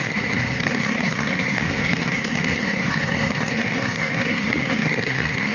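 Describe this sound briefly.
Wind noise and tyre rumble on a bicycle's handlebar-mounted action camera during a fast road descent, a steady deep rush.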